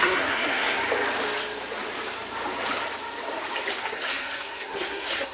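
Shallow floodwater sloshing and splashing as a child wades through it, with a few splashy steps about four to five seconds in.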